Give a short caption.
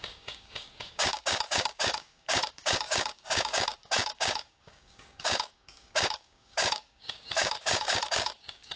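Tokyo Marui SCAR airsoft electric rifle firing close by.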